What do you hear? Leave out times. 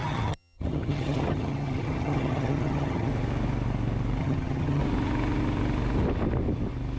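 Motorcycle engine running steadily while riding on a gravel road, with wind noise over the helmet-mounted microphone.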